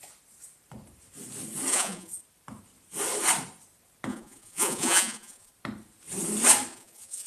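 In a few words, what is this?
hand plane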